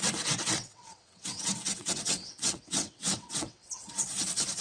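An onion being grated on a metal box grater over a wooden cutting board: quick, rhythmic rasping strokes, about four a second, with a short pause about a second in.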